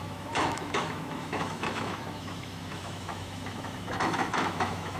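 Volvo tracked excavator running steadily while working a tree stump, with sharp clanks and knocks: a couple early on, then a rapid run of them from about four seconds in.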